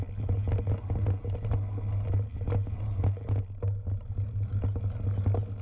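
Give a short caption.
Mountain bike ridden fast over a bumpy dirt and grass trail, heard from on board: a steady low rumble with frequent rattles and knocks as the bike jolts over the ground.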